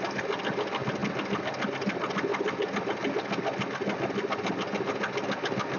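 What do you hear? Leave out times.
Domestic electric sewing machine stitching, plausibly a zigzag stitch, after a few faint handling clicks.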